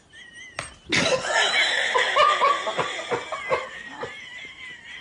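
A person laughing, breaking in suddenly and loudly about a second in, then trailing off. Under it runs a thin, high, wavering whine.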